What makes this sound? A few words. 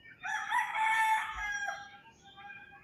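rooster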